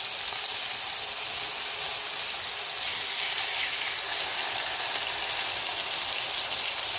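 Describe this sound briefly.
Pork slices sizzling in hot sunflower oil in a frying pan as they are laid in one after another.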